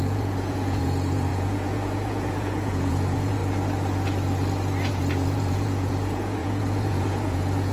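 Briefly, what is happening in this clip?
JCB mini excavator's diesel engine running steadily under hydraulic load as the machine levers itself up onto a lorry's bed with its boom.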